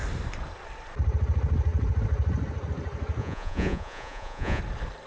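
Suzuki VanVan 125's single-cylinder four-stroke engine running at low revs as the bike is ridden slowly through water. Its low pulsing is loudest between about a half and three seconds in, with a few short bursts of noise around it.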